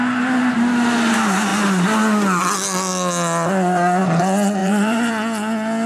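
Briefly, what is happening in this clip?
BMW rally car engine at high revs under hard driving. The pitch drops and climbs again several times as the driver lifts and changes gear.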